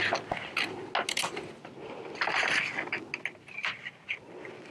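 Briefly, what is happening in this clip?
Old dressmaking scissors cutting through a paper pattern piece: quick crunchy snips and paper crackling in short runs, with brief pauses between.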